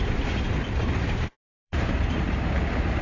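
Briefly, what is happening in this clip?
Bus being driven, heard from inside the driver's cab: the engine and road noise run steadily.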